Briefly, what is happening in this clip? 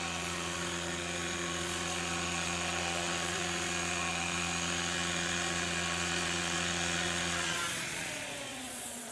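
Electric SAB Goblin 500 RC helicopter in flight.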